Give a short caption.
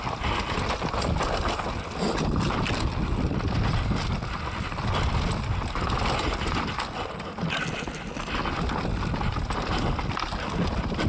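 Mountain bike riding down a rough dirt trail: steady tyre and ground noise with frequent clicks and knocks of the bike rattling over bumps, and wind on the microphone.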